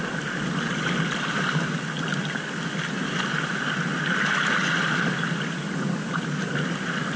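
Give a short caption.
Steady wash of shallow, choppy sea water with wind, swelling a little now and then.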